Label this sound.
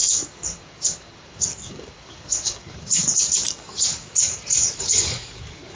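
tanager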